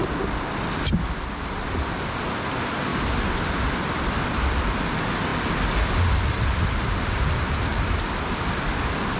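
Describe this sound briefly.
Steady wind noise on the microphone.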